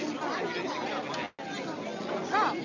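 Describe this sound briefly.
Crowd chatter: many people talking at once in a packed shopping street.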